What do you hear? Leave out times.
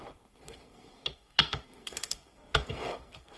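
Torque wrench ratcheting bolts down on a Yamaha G29 engine's crankcase cover: short bursts of ratchet clicking.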